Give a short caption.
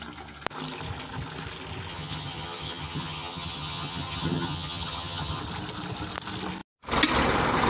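Water running in a steel borewell casing pipe.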